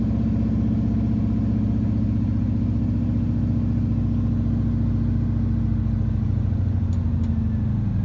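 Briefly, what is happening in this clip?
Floatplane's piston engine and propeller running on the water.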